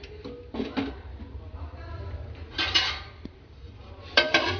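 Metal kitchen utensils clinking and clattering against steel cookware: a few light clinks about a second in, a louder clatter around three seconds, and a quick run of ringing clinks near the end.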